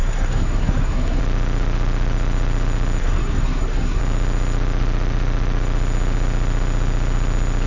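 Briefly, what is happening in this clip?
Hummingbird kit helicopter in cruise flight heard from inside its cockpit: steady, loud rotor and engine noise with a heavy low drone and a rapid, even beat, and a thin high whine over it.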